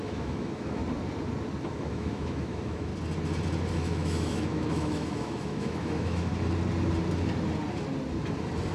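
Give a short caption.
Dodge M37 military truck's engine running as it drives slowly over a dirt trail.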